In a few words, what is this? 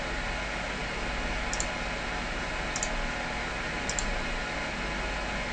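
computer mouse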